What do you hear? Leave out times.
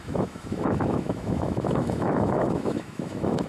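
Wind buffeting the microphone in irregular gusts, with a couple of sharp clicks from the camera being handled.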